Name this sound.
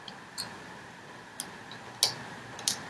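screwdriver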